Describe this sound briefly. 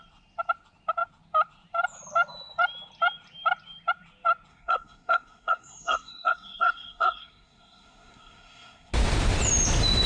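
Turkey call worked by hand, sounding hen turkey yelps.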